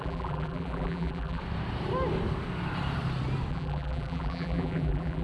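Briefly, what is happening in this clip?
Road traffic going by and steady wind rumble on the microphone of a moving bicycle.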